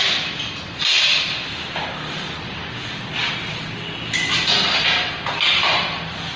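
Metal tile corner-bead trim strip being handled and set against the edge of the tiles: a few sharp knocks and scrapes, the loudest about a second in, then another cluster of three or four about four and a half to six seconds in.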